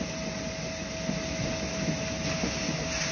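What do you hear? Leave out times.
S.A.M. grain auger with its electric motor running, a steady whine over the rumble and rattle of grain being carried up the tube and pouring into the hopper.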